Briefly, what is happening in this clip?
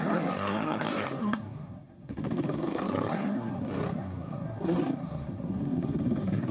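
Off-road trial vehicle's engine revving hard under load as it climbs a steep bank, its pitch swinging up and down again and again.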